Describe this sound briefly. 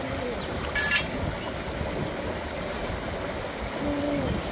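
Steady rush of a rocky stream running past.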